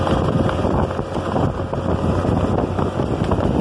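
Wind buffeting the microphone over the low rumble of a vehicle driving fast on a dirt track, with many irregular clicks and rattles.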